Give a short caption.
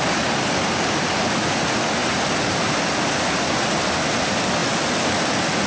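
Mountain stream cascading over boulders in small falls.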